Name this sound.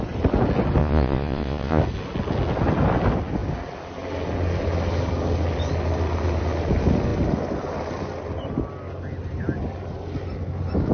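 wind noise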